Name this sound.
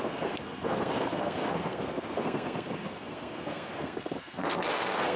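wind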